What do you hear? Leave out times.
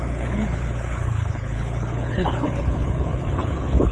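Motorcycle engine running steadily while riding over a rough dirt track, with a few short knocks.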